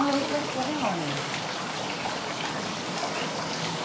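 A faint, low voice murmuring in the first second and a half, then only a faint steady hiss of background noise.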